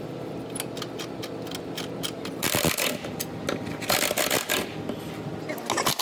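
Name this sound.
ratchet wrench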